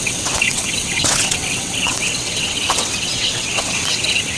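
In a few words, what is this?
footsteps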